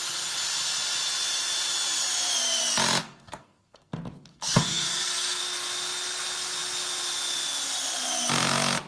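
Cordless drill with a socket driving down the nuts on a bolted conveyor-belt repair clip, in two runs of about three and four seconds. The motor whine dips in pitch at the end of each run as the nut tightens, with a few short clicks in between.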